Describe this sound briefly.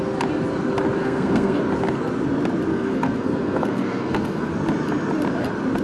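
Loud, steady hubbub of a busy diner and arcade, with scattered sharp clicks and clatter.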